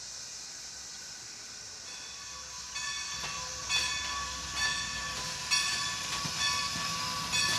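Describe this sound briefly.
Steam locomotive No. 90, a 2-10-0 Decapod, moving slowly, its wheels on the rails giving a steady high squeal and clicking.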